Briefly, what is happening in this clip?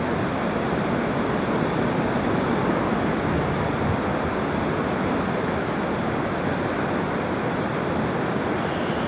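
Steady rushing of a fast, muddy river over rapids.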